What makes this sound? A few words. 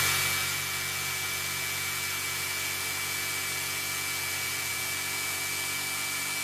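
milling machine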